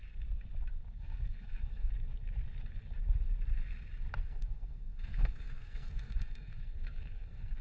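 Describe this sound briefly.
Mountain bike riding fast down a gravel trail: wind buffeting the microphone, tyres hissing over gravel, and the bike clattering over bumps.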